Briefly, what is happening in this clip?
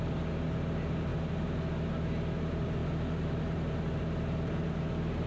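Single-engine piston airplane's engine and propeller droning steadily in cruise, heard inside the cockpit as an even hum with a low pitched note.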